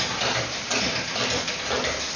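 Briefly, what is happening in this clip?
Wooden grasshopper escapement of a kinetic sculpture ticking, a steady, even run of dry clicks as the escape wheel is let through tooth by tooth.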